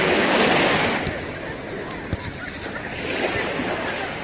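Calm, clear sea water washing softly at the shoreline: a brief rush of noise through the first second, then a low steady hiss.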